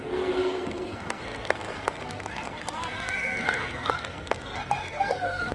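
Several voices calling and shouting over one another, some of them high-pitched, with scattered sharp clicks.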